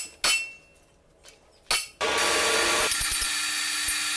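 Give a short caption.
Sharp metallic taps and clinks in small groups as the welded crusher shaft is knocked true in the lathe's four-jaw chuck against a dial indicator.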